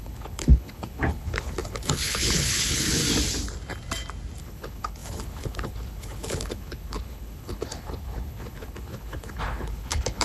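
A guinea pig chewing pellets from a stainless steel bowl: faint crunching with many small clicks, and a soft rustle lasting about a second around two and a half seconds in.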